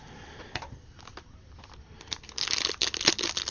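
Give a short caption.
Packaging crinkling in scattered bursts.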